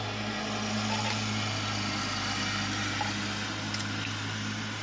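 Car engine idling, a steady low hum heard from inside the cabin, with a few light clicks from a plastic spoon and ice cream cup.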